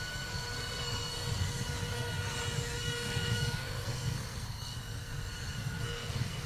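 Minicopter Heli-Baby radio-controlled scale helicopter in flight. Its Plettenberg electric motor and drive give a steady high whine over the low noise of the main rotor, and the sound grows louder around the middle as it passes close.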